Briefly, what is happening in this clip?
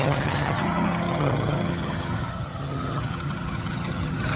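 Audi RS6 C7's twin-turbo V8 through a Milltek straight-pipe exhaust, very loud, revving and accelerating hard several times. The pitch sweeps up and falls back again and again.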